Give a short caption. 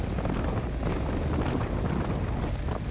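Heavy, steady wind rush on the microphone of a camera on a BMW R1250GS Adventure motorcycle riding at road speed, with a deep rumble underneath from the bike and the road.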